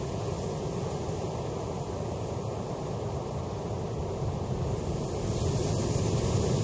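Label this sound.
ocean waves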